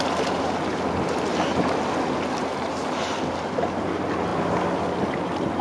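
Steady open-water ambience of wind and water noise, with a faint low hum running under it.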